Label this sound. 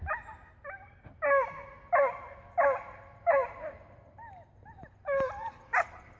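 dog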